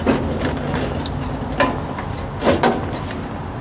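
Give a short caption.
About five separate sharp knocks and clicks of hand work on a Ford 800 tractor's sheet-metal hood and its bolts as the panels are lined up and fastened, over a steady low hum.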